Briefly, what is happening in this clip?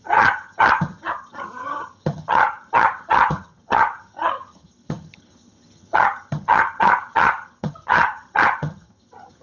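Jack Russell Terrier puppies barking excitedly over a ball, in quick runs of short barks with brief pauses between runs. Sharp taps sound between the barks.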